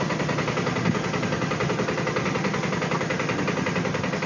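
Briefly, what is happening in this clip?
Small farm tractor's engine running as it tows a loaded trailer, a fast even beat that fades gradually as the tractor pulls away.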